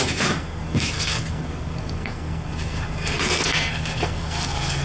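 Soft rustling and light taps of a white cardstock template being picked up and slid over a thin paper napkin on a tabletop, in a few short spells about half a second, one second and three and a half seconds in.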